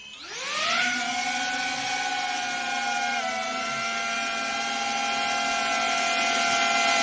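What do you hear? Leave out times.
A few short beeps.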